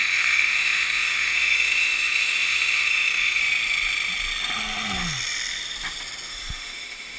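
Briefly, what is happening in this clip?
Radio-controlled helicopter in flight, its rotor and motor making a steady high whine.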